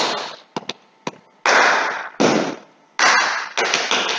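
Body percussion: a few separate sharp hand strikes, claps and slaps, then, about three seconds in, a fast run of slaps on the thighs, played as a drum pattern.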